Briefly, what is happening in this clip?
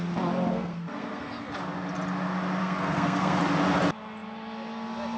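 Race car engines at full throttle as hillclimb cars drive past one after another, in several separate passes cut together. Each engine note grows louder as the car approaches, and the note falls in pitch as a car goes by.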